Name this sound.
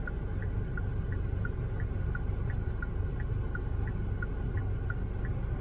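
turn signal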